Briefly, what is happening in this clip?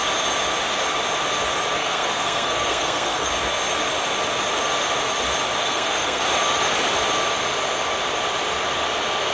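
Jet aircraft turbine running steadily at the airport: a constant rushing hiss with a steady high whine.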